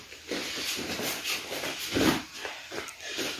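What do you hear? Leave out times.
Grapplers' feet and bodies scuffing and thumping on a padded mat as they grip and step in for a judo throw.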